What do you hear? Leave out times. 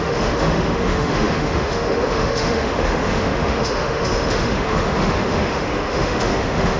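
Indian Railways passenger train's coaches rolling past at speed: a steady rumble and clatter of wheels over rail joints, with short high-pitched wheel squeals now and then.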